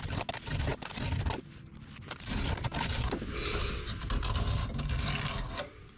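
Steel knife handle scale dragged by hand along a stationary, clamped sanding belt: a series of gritty scraping strokes with small clicks as the scale is set down and pushed. The strokes scuff straight texture lines into the steel. The scraping stops about six seconds in.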